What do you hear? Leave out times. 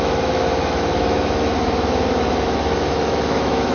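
Osaka Metro Midosuji Line subway train standing at the platform, its onboard equipment humming steadily with a few held tones.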